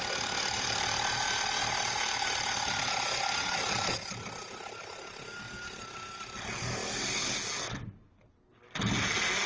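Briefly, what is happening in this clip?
Electric drill turning an auger bit into the ground, boring a deep hole in soil. The motor whine runs in stops and starts.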